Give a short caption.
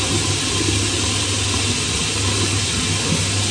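Water running steadily, an even rushing hiss in a small tiled room.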